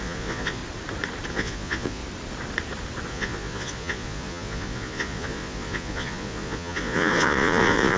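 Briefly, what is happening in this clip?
Leaves and branches rustling, with dry twigs snapping and crackling in scattered sharp clicks, as someone pushes through dense scrub.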